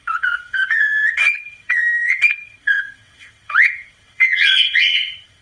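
Cockatiel whistling a string of clear notes, some short and some held, with a quick rising glide about three and a half seconds in and a few warbling notes just after; it stops shortly before the end.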